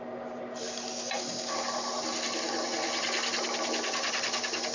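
Wood lathe running slowly, about 600 RPM, its motor humming steadily while a cherry chair rung spins between centres. A rhythmic rubbing sets in from about two seconds, pulsing several times a second as the turning wood rubs under the turner's hands. A single sharp tick comes about a second in.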